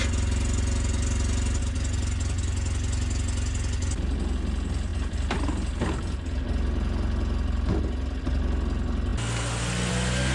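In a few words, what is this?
UTV engine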